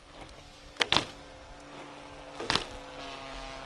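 BMX bike landing bunny hops on asphalt: a sharp double knock about a second in and another knock near three seconds. A faint steady hum runs underneath from about a second in.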